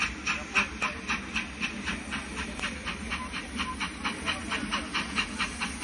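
Show soundtrack over outdoor loudspeakers: a fast, even clatter of about five beats a second with a hiss, over a steady low rumble.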